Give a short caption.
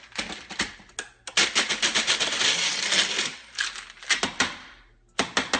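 Frozen strawberries rattling and knocking inside a Ninja blender's single-serve cup as it is shaken and knocked about. The clatter comes in several spells of rapid knocks.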